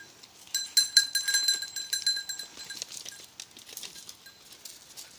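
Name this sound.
bell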